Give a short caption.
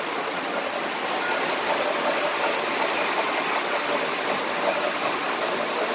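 O-gauge model trains running on three-rail track: a steady rushing rumble of wheels on the rails and motors running, unchanging throughout.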